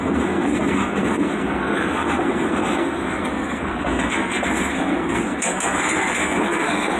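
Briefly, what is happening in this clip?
Freight train's boxcars rolling past at close range: steady rumble and rattle of the cars, with repeated knocks of the wheels over the rail joints.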